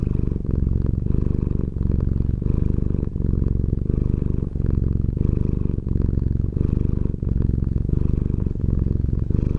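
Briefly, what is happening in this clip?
A tabby domestic cat purring steadily, a continuous low purr.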